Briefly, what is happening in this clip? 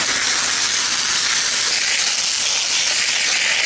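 Jet of water hitting an aluminium anthill cast and the soil packed around it, washing the dirt out.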